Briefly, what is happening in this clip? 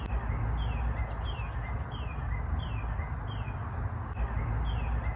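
Northern cardinal singing.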